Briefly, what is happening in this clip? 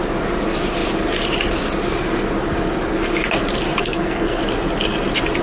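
A half lime being squeezed in a hand-held citrus press over a stainless steel bowl.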